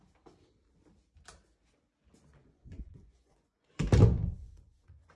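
Footsteps going up wooden stairs, then a heavy door thud about three and a half seconds in and a sharper knock a second later.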